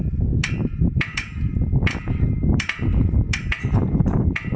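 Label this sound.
metal tools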